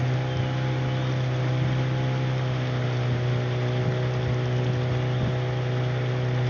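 A small boat's outboard motor running steadily at speed, a constant engine drone, with water rushing and churning along the hull in its wake.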